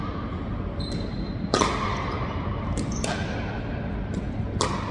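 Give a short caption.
Pickleball paddles striking a hard plastic ball and the ball bouncing on a hardwood gym floor.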